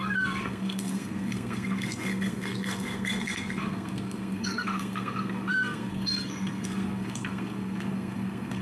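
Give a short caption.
Knife and fork clinking and scraping on a plate as food is cut, in scattered short clicks and scrapes, with a steady low hum underneath.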